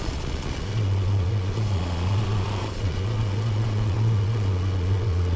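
Honda CB1000R's inline-four engine and exhaust running steadily under way inside a road tunnel. The engine note grows louder about half a second in and then holds steady.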